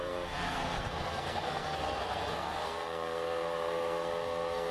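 Mobylette moped's small two-stroke engine running steadily on the road. About half a second in, it turns rougher and higher for roughly two seconds, then settles back to its steady note.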